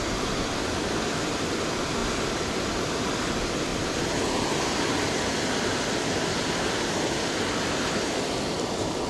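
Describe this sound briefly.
Steady, even rushing of water from the waterfall, with no breaks.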